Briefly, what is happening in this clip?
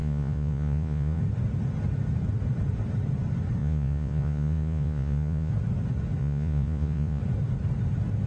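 Cabin noise of a Boeing 737-800 heard from a window seat over the wing.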